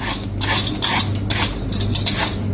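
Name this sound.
vegetable peeler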